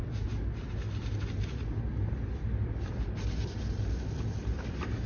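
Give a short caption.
Paper towel rubbing over the metal parts of a disassembled Winchester SX4 shotgun, wiping off cleaner and grime in soft, uneven scrubbing strokes.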